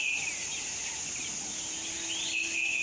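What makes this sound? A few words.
birds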